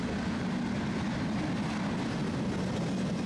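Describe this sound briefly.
Freight cars of a Norfolk Southern mixed freight train rolling past: a steady, loud rumble of steel wheels on rail with clattering over the track.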